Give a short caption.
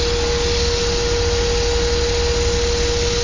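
Wood lathe running with a steady hum and a high, even tone, over the hiss of a turning tool cutting wood.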